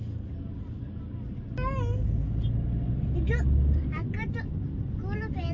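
Car engine and road noise heard from inside the cabin, growing louder about one and a half seconds in as the car moves off from stopped traffic and gathers speed. Short snatches of a voice come over it.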